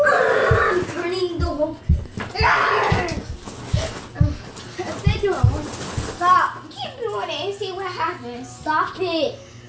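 Children's voices shouting and screaming in a small room, with a run of short, dull thuds between about a half and five and a half seconds in.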